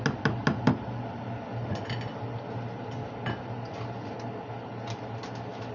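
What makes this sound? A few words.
saucepan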